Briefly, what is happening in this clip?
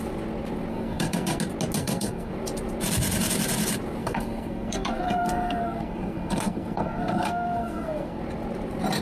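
Metal hand tools clicking and knocking against an iron block in a steel bench vise.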